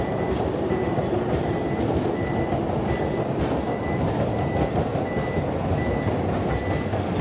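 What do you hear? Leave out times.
JR East E531 series electric commuter train running past alongside the platform: a steady rumble of wheels on rail with faint, regular clicking over the rail joints. A steady high beeping sounds over it.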